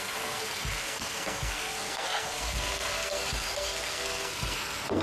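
Mustard-and-chilli masala sizzling in oil in a wok as fried pointed gourds (potol) are tipped in and stirred with a spatula. A steady sizzling hiss, with dull knocks from the spatula and pieces about every half second.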